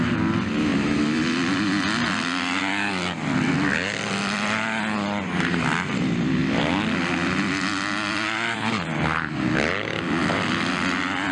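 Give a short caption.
Several MX2-class motocross bikes racing on a dirt track, their engines revving up and down as riders accelerate, shift and back off, with bikes passing near and far without a break.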